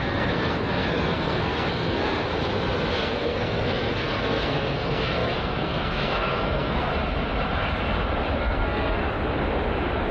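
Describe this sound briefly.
Boeing 747 VC-25A's four CF6 turbofan engines on landing approach: a low, steady roar with a high whine that slowly falls in pitch as the jet passes.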